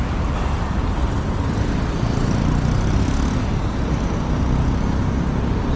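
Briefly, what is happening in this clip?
Steady urban road-traffic noise, a continuous low rumble of passing cars.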